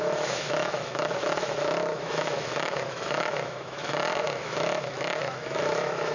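A vintage motorcycle engine running steadily at idle, its note swelling and dipping slightly every second or so.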